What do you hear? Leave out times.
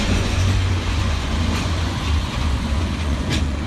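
Northern Pacer diesel multiple unit running through the platform, its underfloor diesel engine giving a steady low drone.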